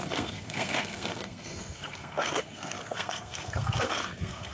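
A cast net being dipped and shaken in shallow water, with irregular splashes and sloshes; the louder splashes come about halfway through and again near the end.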